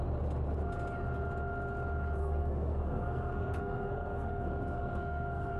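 Cabin sound of a 2005 New Flyer D60LF articulated bus with a Caterpillar diesel engine, running steadily at speed. The engine and drivetrain give a steady low drone with road noise, and a whine of a few held tones sets in about half a second in.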